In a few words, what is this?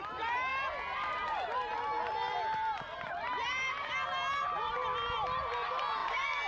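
crowd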